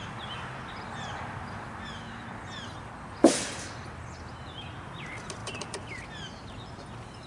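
Small birds chirping over and over, with one sharp knock about three and a half seconds in and a few light clicks a couple of seconds later.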